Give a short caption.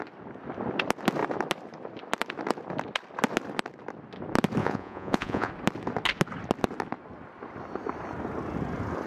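Professional fireworks display: a dense, continuous run of sharp bangs and crackling from many shells bursting.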